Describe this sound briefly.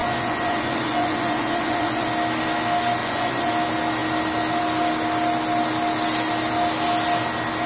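Electric pressure washer running with a steady motor hum, with hissing swells as water is sprayed onto the air conditioner's indoor coil fins to clean them.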